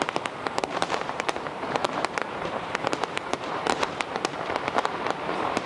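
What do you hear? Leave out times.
Fireworks display with many shells bursting and crackling in a dense, unbroken rattle of sharp bangs and pops.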